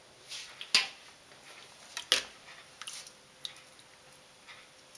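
Two sharp knocks, about one and two and a half seconds in, then faint soft squishing and light ticks as the charred skin is pulled off roasted tomatoes by hand.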